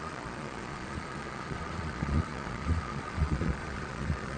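Toyota Tacoma pickup idling with a steady engine hum, with irregular low buffeting on the microphone from about two seconds in.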